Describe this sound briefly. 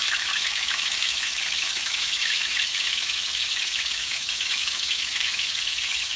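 Flour-dusted red snapper fillets frying in hot oil in a pan: a steady sizzle with fine crackling.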